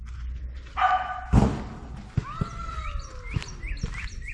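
An animal calling, one long falling call among them, with a loud thump about one and a half seconds in and soft steps over grass and leaves.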